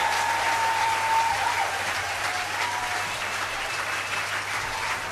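Crowd applauding, with a few drawn-out cheers over the clapping.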